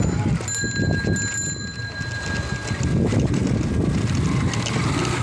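Cycle rickshaw jolting along a rough, broken lane, its running noise a continuous low rumble. A steady high ringing tone sounds over it from about a second in until about three seconds in.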